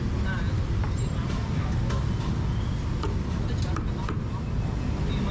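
Busy street-market ambience: a steady low rumble of road traffic with voices, and occasional sharp clicks and clinks every second or so.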